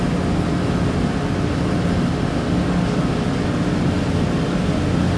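System air conditioner outdoor unit running: a steady low hum with a constant drone and no change.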